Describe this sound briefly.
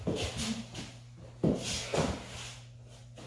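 Bare feet thudding and shuffling on a laminate floor and a small ball being kicked: a handful of sharp knocks.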